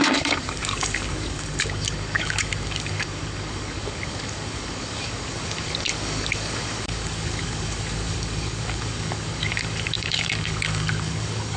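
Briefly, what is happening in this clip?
Muddy water sloshing and pouring in three loud splashes, with small wet clicks between them over a steady low hum.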